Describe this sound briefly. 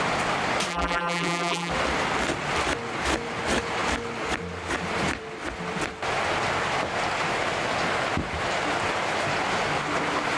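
Knife chopping cabbage on a wooden cutting board.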